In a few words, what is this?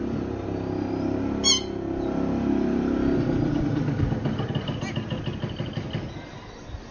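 vehicle engine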